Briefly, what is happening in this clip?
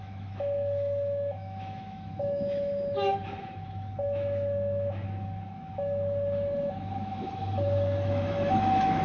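Level-crossing warning alarm sounding a steady two-tone alternating ding-dong.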